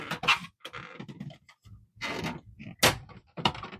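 Plastic side panel of an Epson WF-2860 printer being pried with a flathead screwdriver and pulled back: several short scrapes and rubs of plastic, then a sharp click about three seconds in as the panel's latch lets go.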